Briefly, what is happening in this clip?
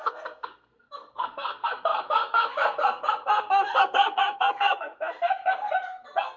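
A man laughing hard in long runs of quick, pulsing bursts.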